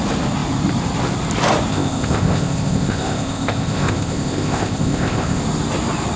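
Footsteps of a person walking on grass, a scatter of soft irregular steps, with one sharper thump about one and a half seconds in.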